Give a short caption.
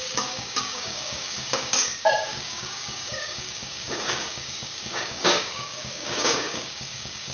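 A slotted steel spatula scraping and knocking against a stainless steel kadhai as chopped tomato, onion and spices fry in hot oil, under a steady sizzle.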